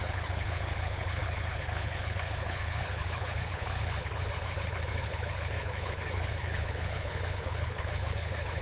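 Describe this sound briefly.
Honda CB750's air-cooled inline-four engine idling steadily, with an even low exhaust note.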